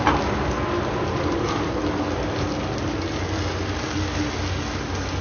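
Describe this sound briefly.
Sabudana (tapioca sago) pancake frying in oil on an iron tawa, sizzling steadily, with scattered clicks and scrapes of a silicone brush and metal spatula against the pan.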